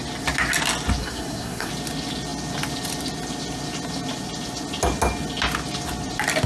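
Scattered light clicks and taps of a plastic spice bottle, its shaker lid and a plastic measuring spoon against a glass jar and the countertop as spice is scooped out, with a small cluster of taps about five seconds in and more near the end.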